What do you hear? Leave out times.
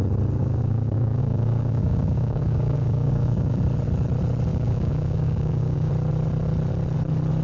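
Kawasaki Ninja 650's parallel-twin engine breathing through an aftermarket Arrow exhaust, running at low to moderate revs on the move.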